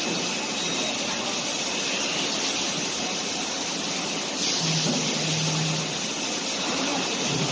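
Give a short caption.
Plastic injection molding machine running through a mold cycle: a steady mechanical hiss and hum.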